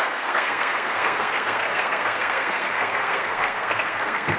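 Audience applauding: dense, steady clapping from a hall full of listeners.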